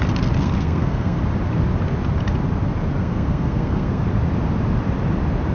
seedorf: ehemaliges schulhaus - the city, the country & me: former school house, patio
dry leaves during storm
the city, the country & me: march